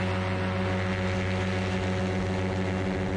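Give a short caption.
Aerolite 103 ultralight's engine and pusher propeller throttled up to full power for takeoff.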